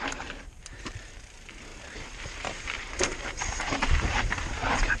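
Mountain bike rolling down a rocky dirt trail: tyres crunching over gravel and rock, with short clicks and knocks as the bike clatters over bumps. It grows louder, with a low rumble, from about four seconds in.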